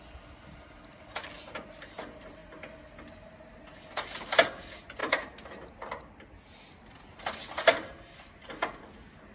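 1913 Leyland S3 bus engine being turned over with the hand starting handle: about five separate swings a second or more apart, each a short mechanical clatter, and the engine not yet running.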